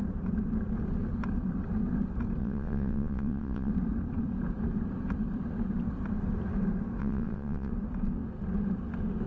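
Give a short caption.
Steady rumble of wind and road noise picked up by a bicycle-mounted Cycliq camera's microphone while riding, muffled and even throughout.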